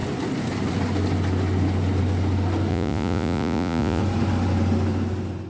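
Kubota rice combine harvester running while it cuts rice: a steady low engine hum under a loud, dense mechanical noise. The sound cuts off suddenly near the end.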